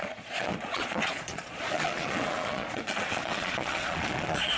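Cardboard shipping box being handled and opened: irregular taps and knocks against the cardboard, then rustling and scraping of the flaps, growing louder near the end.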